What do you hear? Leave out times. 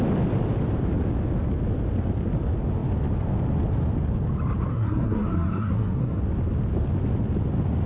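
Wind buffeting a microphone mounted low on the side of a Hyundai i30 N at track speed, mixed with tyre and road roar.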